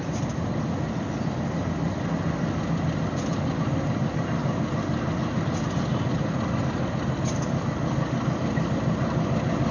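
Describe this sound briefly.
Diesel-electric locomotive's engine running steadily as it slowly propels tank wagons while shunting.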